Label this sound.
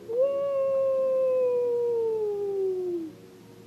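baby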